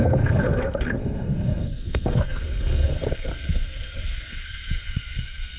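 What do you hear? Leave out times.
Underwater sound around a diver.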